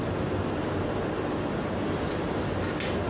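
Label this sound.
background noise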